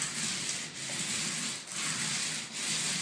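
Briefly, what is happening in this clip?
Medium-pile paint roller rolling wet emulsion onto a wall.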